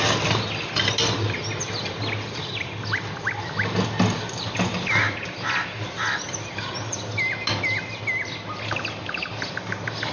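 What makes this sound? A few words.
frying omelette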